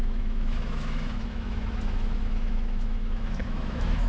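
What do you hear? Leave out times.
Diesel engine of a refuse collection truck running as it drives, heard from inside the cab, its low note rising and falling as it speeds up and slows.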